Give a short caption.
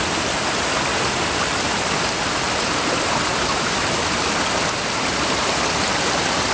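Small stream swollen with spring run-off, rushing and splashing over low rock ledges in small cascades: a steady rush of water.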